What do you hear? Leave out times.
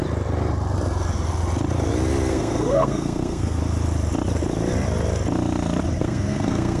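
Trail motorcycle engine running under way while riding, its revs rising and falling.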